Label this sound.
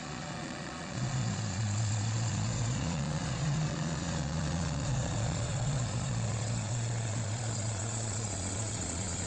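tractor engine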